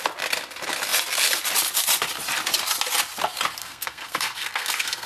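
A toy blister-card package being torn open by hand: the cardboard backing ripping and the clear plastic blister crinkling, a dense run of sharp crackles and rustles.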